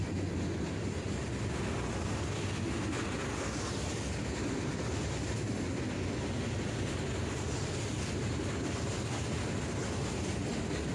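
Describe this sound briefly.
Freight train's hopper cars rolling past at close range: a loud, steady rumble and rattle of steel wheels on the rails.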